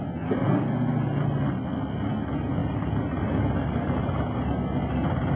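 Drag race car engines idling and rumbling steadily near the starting line of a drag strip, heard through an old camcorder's built-in microphone.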